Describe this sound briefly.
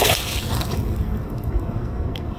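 Water sloshing at the water's edge over a steady low rumble.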